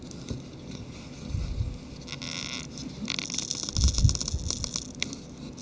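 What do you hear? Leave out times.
Cold double-sided adhesive crackling and tearing as a Nexus 7 tablet's plastic screen frame is pried away from the display with a thin tool, the adhesive still stiff and hard to separate.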